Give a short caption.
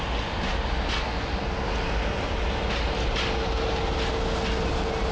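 Diesel shunting locomotive sound building up.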